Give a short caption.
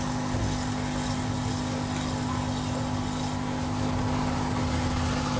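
Steady hum of running aquarium equipment, several steady tones over a low drone.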